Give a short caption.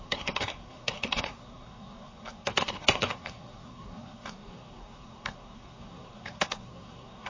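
Typing on a computer keyboard.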